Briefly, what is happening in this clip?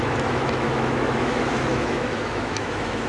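Diesel engine of a small harbour tug running, heard from the bank as a steady low drone.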